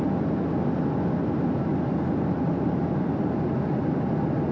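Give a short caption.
Steady engine and airflow noise heard inside a jet airliner's cabin.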